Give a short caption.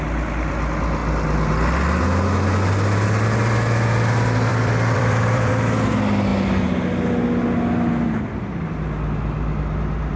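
Hesston 130-90 tractor's six-cylinder diesel engine running, its speed raised and lowered several times.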